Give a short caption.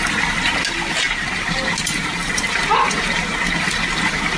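A rat roasting over an open wood fire: a steady sizzling hiss with scattered sharp crackles from the burning wood.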